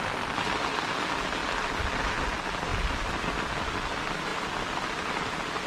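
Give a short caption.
Steady rain falling on an umbrella overhead and on the surrounding plants and wet paths, an even hiss of countless drops.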